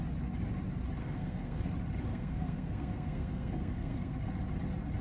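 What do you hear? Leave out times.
Turbocharged small-block Chevy V8 running on E85, freshly fitted with a Comp Cams 280HR hydraulic roller cam, starting up from cold.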